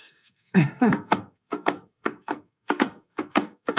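A woman laughing: a run of short voiced bursts, about three a second, starting about a second in and tapering off.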